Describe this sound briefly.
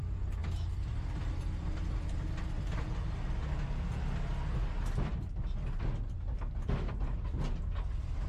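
Square-body GM pickup truck's engine running as it drives, heard from inside the cab, a heavy low rumble throughout with scattered knocks and rattles.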